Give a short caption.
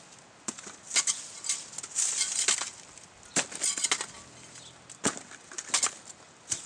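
Cold Steel Special Forces Shovel's sharpened blade chopping into fleshy prickly pear cactus pads.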